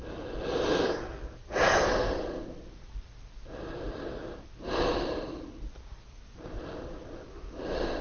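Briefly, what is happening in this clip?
A woman breathing deeply and audibly through a held yoga pose.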